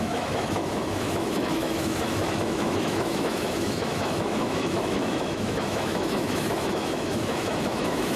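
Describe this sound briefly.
Hanshin 8000-series electric train passing through the station platform without stopping, its cars running past close by.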